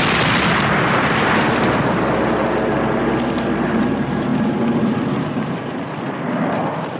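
An Opel Omega estate car blowing up with a sudden blast, followed by the steady rushing noise of the car burning, which slowly eases off.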